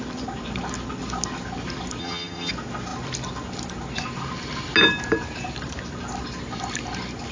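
Raw chicken wing lollipops set into a ceramic bowl of soy-garlic marinade and mixed by hand: faint wet handling sounds and small clicks, with one sharp clink against the ceramic bowl about five seconds in that rings briefly.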